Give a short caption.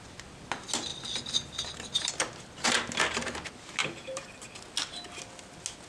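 Irregular clicks and metallic clinks of wrenches and engine parts being handled during top-end disassembly of a Harley-Davidson Twin Cam, with plastic wiring connectors being worked loose.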